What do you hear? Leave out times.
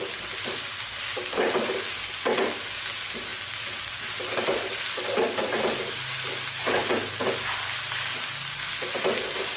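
Vegetables sizzling in a nonstick frying pan as a wooden spatula stirs and tosses them: a steady frying hiss with frequent, irregular scraping strokes of the spatula against the pan.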